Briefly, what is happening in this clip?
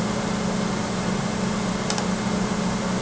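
A steady low hum with a few faint computer mouse clicks.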